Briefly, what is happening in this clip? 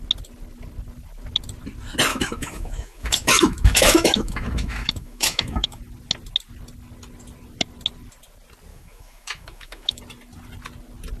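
Computer mouse buttons clicking.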